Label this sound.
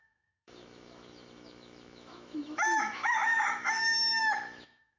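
rooster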